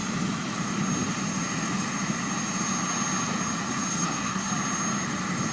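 Air-ambulance helicopter's turbine engine running on the ground, a steady noise with a thin, high, constant whine over it.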